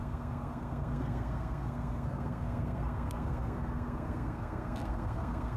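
Distant city traffic heard from high above, a steady low rumble with a constant hum running through it. Two faint ticks about two and a half and four and a half seconds in.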